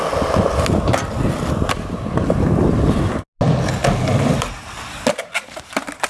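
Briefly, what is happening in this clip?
Skateboard wheels rolling on concrete with a steady rumble, broken by sharp clacks of the board hitting the ground. The sound runs as several separate clips, each cut off by a brief moment of dead silence.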